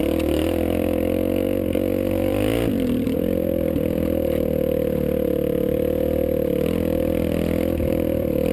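Dirt bike engine running hard on a rough trail. Its pitch dips and climbs again about two and a half seconds in and once more near the end as the throttle is eased and reopened.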